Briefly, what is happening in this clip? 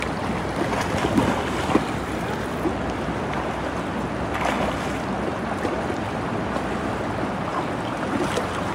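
Steady rush of the fast, high-running Kenai River current.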